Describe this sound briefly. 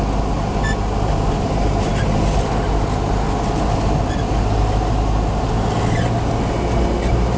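Cabin noise of a Cessna 172SP on final approach: the four-cylinder Lycoming IO-360 engine and propeller running steadily with wind rush over the airframe.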